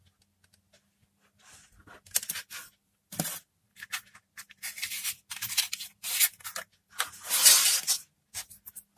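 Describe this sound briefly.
Thin wires and an earphone cable being handled and twisted together on a tabletop: irregular scrapes, rustles and small clicks.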